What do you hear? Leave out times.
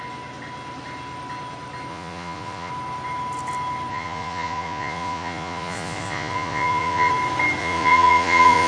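A commuter train approaching.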